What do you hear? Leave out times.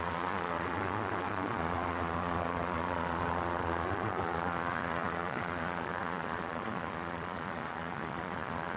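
Cars passing on a multi-lane city street, their tyre and engine noise swelling and fading as each goes by, with two louder pass-bys.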